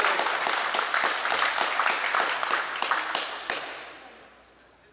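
A small group applauding, a quick run of hand claps in a large hall that dies away about four seconds in.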